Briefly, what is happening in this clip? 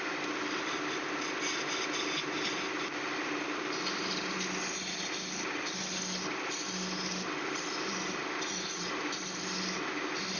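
Wood lathe spinning an apple wood blank while a hand-held turning tool cuts it: a continuous scraping hiss that swells and eases as the tool bites, over the lathe motor's steady hum.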